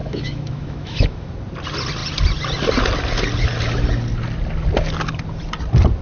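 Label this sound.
fish splash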